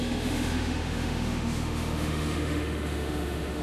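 Pickup truck running at low speed, a steady low engine drone.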